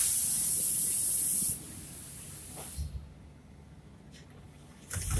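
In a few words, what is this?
spray gun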